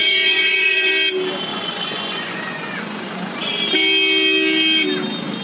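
Vehicle horn sounding two long, steady blasts, each about a second and a half, the second starting a little past the middle, over traffic noise.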